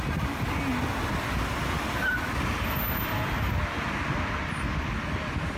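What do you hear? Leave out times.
Road traffic heard from a moving car, with wind buffeting the microphone in a steady, uneven low rumble.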